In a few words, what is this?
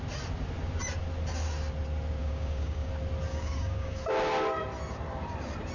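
train horn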